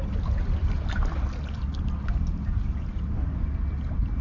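Small waves lapping and trickling against the rocks, over a steady low rumble.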